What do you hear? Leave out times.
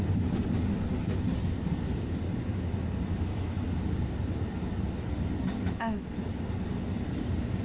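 Steady low rumble of a moving passenger train heard from inside a compartment, with scattered clicks and knocks.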